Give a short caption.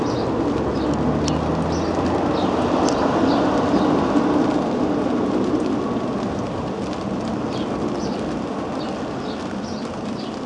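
MD 902 Explorer police helicopter flying overhead.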